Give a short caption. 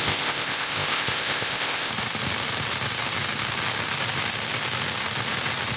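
Black Cat Medusa firework fountain spraying sparks with a dense, continuous crackling and hissing.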